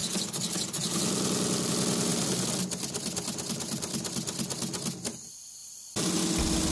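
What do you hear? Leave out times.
Lego pneumatic engines running on compressed air: a fast, loud mechanical clatter of pistons and valves, in several separate runs that start and stop abruptly.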